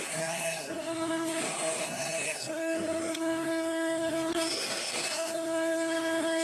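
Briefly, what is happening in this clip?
Jointer running with a steady whine while a wooden block is fed by hand over its cutterhead, the cuts coming as repeated hissing rasps.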